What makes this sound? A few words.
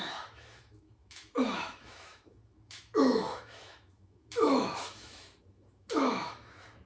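exhalation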